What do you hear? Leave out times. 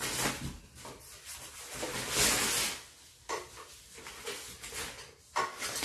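Foam packing wrap and plastic sheeting rustling and crinkling in irregular bursts as it is pulled and torn off a bike frame.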